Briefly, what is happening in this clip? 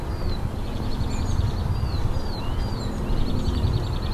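Small songbirds singing.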